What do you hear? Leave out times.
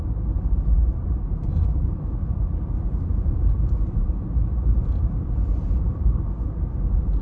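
Steady low rumble of road and engine noise inside a moving car's cabin, with a few faint ticks along the way.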